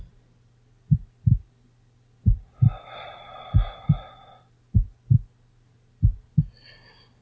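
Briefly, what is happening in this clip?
Heartbeat: steady, slow, paired low thumps. Soft, slow breathing rises over them now and then, as in sleep.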